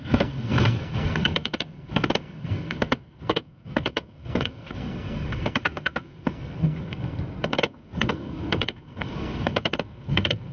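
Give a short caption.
Irregular sharp clicks and taps of steel clothes-hanger wire being handled and cut with end-cutting pliers against a small block of wood, over a low background rumble.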